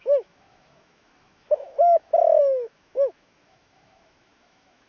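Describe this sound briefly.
Spotted dove cooing: a short phrase of four or five notes.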